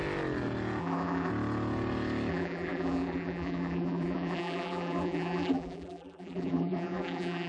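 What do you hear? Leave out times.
Formula Offroad hill-climb buggy's engine at high revs under full throttle as it climbs a steep gravel slope.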